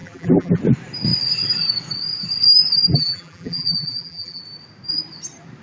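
A high, thin squealing tone, wavering slightly, begins about a second in and lasts about four seconds before ending with a short flick. A few low thumps come before it and once in the middle.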